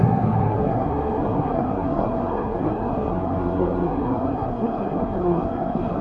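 Steady rush of a shallow, low-water river running over stones in a riffle, with a faint low hum underneath.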